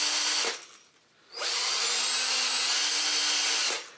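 Cordless drill running, spinning a brass plane adjustment wheel being polished with Brasso. It runs steadily, stops a little over half a second in, starts again about a second later, rises slightly in pitch near three seconds, and stops just before the end.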